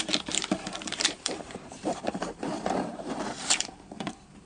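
Wrapped Pog booster packs rustling and crinkling as they are handled and pushed around in a pile, a quick run of crackles and scrapes that dies away near the end.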